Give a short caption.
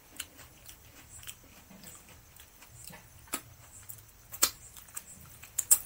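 Close, quiet eating sounds from a person eating with the fingers: soft chewing with a scatter of sharp mouth clicks and lip smacks.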